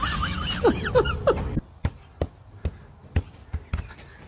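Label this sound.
football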